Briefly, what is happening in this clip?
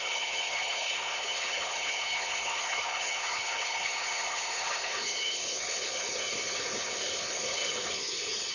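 DeWalt power drill spinning an extra-long drill bit, boring a pilot hole at an angle through a motorcycle fender from the inside.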